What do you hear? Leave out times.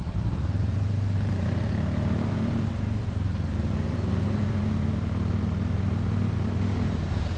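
Honda CBR400R parallel-twin engine running at low road speed, heard from on the bike. Its pitch rises and falls repeatedly as the throttle is opened and closed.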